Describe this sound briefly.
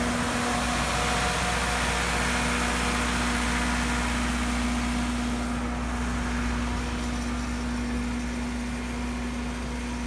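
Cummins diesel engine of a 60 kW generator in a silent enclosure.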